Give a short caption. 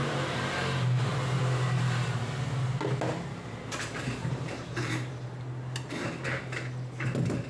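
Small clicks and taps of a smartphone and its parts being handled and set down on a silicone work mat.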